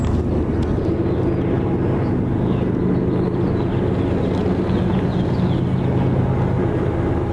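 A steady low engine-like drone with an even hum, with faint short high chirps over it now and then.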